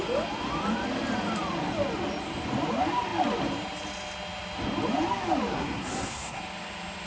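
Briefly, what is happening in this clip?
Niryo One six-axis robotic arm's stepper motors whining as the arm carries a bottle back and forth.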